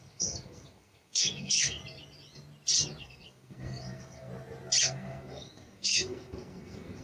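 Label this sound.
sunbird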